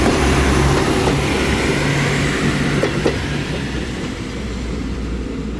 small train from Poznan, Skoki Poland
small diesel train from Poznan arriving to the platform in Skoki